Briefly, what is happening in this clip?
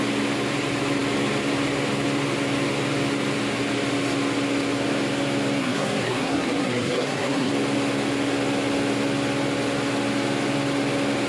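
Steady machine hum with a few steady tones, like a fan or air-conditioning unit running, with no change in level.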